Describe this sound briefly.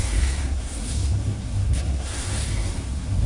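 Pen drawing lines on paper: several faint, short scratchy strokes at irregular intervals, over a steady low hum.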